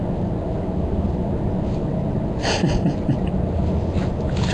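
Steady low background hum with no speech, and a few faint clicks about two and a half seconds in.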